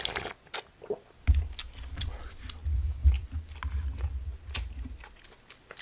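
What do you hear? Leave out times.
Close-miked chewing of noodle soup: soft wet mouth sounds and small clicks with a few short slurps.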